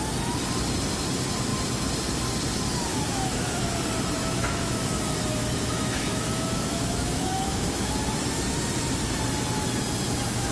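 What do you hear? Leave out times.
Repair robot's grinder running continuously during an intermediate grinding pass on an OSB press: a loud steady noise over a low hum.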